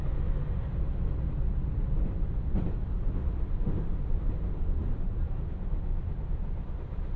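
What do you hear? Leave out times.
Running noise of a JR West 221 series electric train, heard on board.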